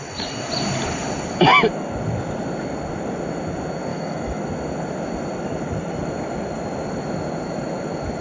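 Steady outdoor forest background with a thin, high, steady whine. About one and a half seconds in, one short, loud, voice-like call bends in pitch.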